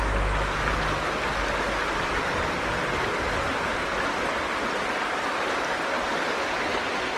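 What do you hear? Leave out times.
Steady rush of flowing river water.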